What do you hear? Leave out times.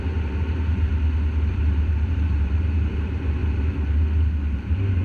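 Car driving on a country road: a steady low rumble of engine and road noise picked up by a camera on the bonnet.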